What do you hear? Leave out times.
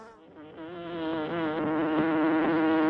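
Honey bees buzzing, a many-layered pitched drone that wavers slightly in pitch.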